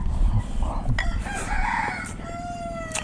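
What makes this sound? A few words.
rooster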